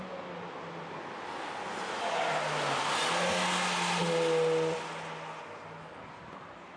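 Audi TT coupé driving past on a race track: its engine and tyre noise build to a peak about four and a half seconds in, then drop away and fade as it goes by.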